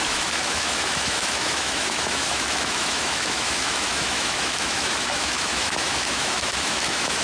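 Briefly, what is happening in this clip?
Steady even hiss like falling rain, with faint scattered ticks.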